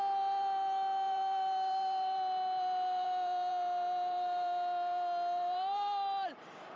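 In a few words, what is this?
commentator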